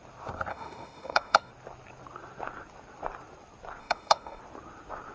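Footsteps of a person walking at a steady pace on a grassy dirt trail. Two pairs of sharp clicks, one about a second in and one about four seconds in, stand out as the loudest sounds.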